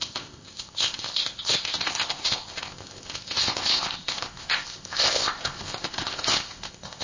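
Wax paper wrapper of a 1982 Donruss baseball card pack being torn open and peeled back from the cards, crinkling and crackling in several short bursts, with a sharp crack near the end.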